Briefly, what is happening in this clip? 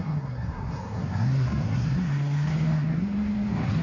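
Monster truck engine revving, loud, its pitch rising and falling several times with the throttle.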